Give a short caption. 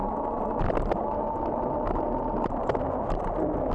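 Bicycle rolling along a paved path: a steady rumble from the tyres, with frequent knocks and rattles as the bike and camera go over cracks and bumps in the pavement.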